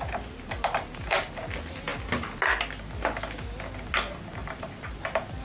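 Scattered plastic clicks and knocks from handling a soundbar section and pushing a cable plug into its socket; the sharpest knock comes a little under three seconds in.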